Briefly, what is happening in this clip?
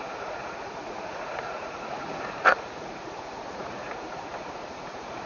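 River water running steadily at a low level.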